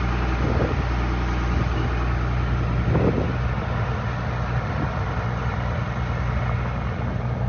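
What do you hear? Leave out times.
Fire truck's engine running steadily, a constant low hum.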